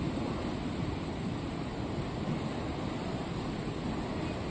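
Brown floodwater rushing down a swollen stream in spate: a loud, steady noise of churning water.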